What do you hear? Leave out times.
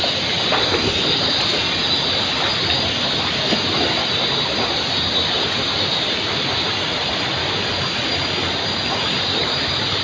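Steady rushing of a shallow river flowing around the people sitting in it, with a couple of faint clicks.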